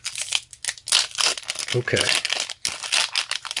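Foil wrapper of a Pokémon trading card booster pack crinkling and tearing as fingers work it open, in irregular sharp crackles.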